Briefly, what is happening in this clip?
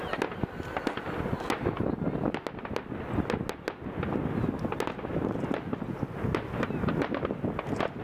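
Aerial fireworks display: shells bursting in quick succession, a dense, continuous run of sharp bangs and crackles.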